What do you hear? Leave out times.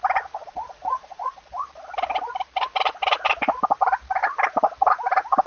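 White-breasted waterhen calling.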